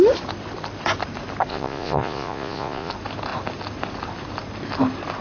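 A Shih Tzu's short whine that rises in pitch right at the start, then soft scattered clicks and rustling from the dogs moving against each other, with a brief low whimper about five seconds in.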